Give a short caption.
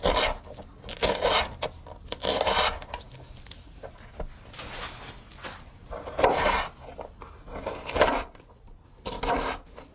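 A chef's knife cutting a red bell pepper on a wooden cutting board.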